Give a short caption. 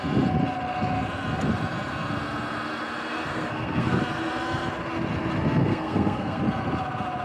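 Sur-Ron electric dirt bike's motor whining steadily under way.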